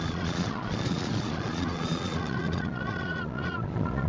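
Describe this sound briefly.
Strong bise (cold north wind) buffeting the microphone: a loud, rushing gusty roar.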